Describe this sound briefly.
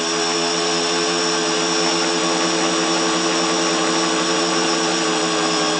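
A tricopter's three motors and propellers whining steadily in flight, heard from the camera on board.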